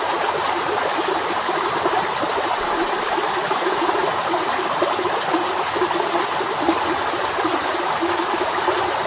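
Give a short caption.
Creek water flowing steadily, an even rushing and trickling with brief louder splashes now and then.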